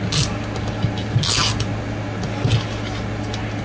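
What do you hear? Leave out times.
Toy packaging handled at a table.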